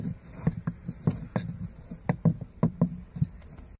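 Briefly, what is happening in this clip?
Wooden pestle pounding garlic cloves in a wooden mortar.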